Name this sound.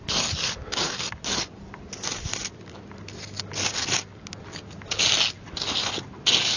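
rubbing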